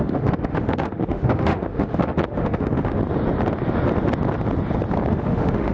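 Wind buffeting the microphone: a loud, rough, crackling rumble with rapid flutters.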